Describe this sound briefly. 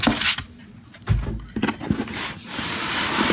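Cardboard shipping box and styrofoam packing being handled.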